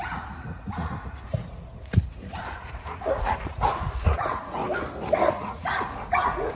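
French bulldogs barking and yipping in short repeated calls that come faster in the second half. A single sharp knock sounds about two seconds in.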